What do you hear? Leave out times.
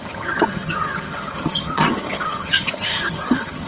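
Rural outdoor ambience with crows cawing, scattered sharp clicks and knocks, and a steady high whine.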